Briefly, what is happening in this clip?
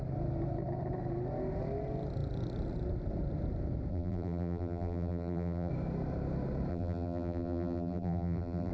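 Motorcycle riding in city traffic: its engine is running under a heavy low rumble of wind on the microphone.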